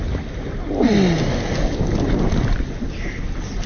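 Wind buffeting the microphone over the steady rush of seawater along a moving boat's hull, louder from about a second in.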